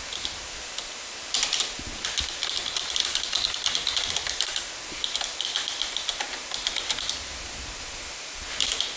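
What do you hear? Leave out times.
Typing on a computer keyboard.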